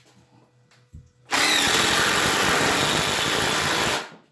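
Cordless impact driver hammering as it drives a square-drive screw into wood. A dense rattle of rapid impacts starts about one and a half seconds in, runs for about two and a half seconds and then stops.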